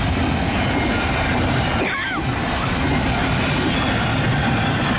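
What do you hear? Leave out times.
Double-stack intermodal freight train's container well cars rolling past: a loud, steady rush of steel wheels on rail with clacking over the joints and a few brief high wheel squeals.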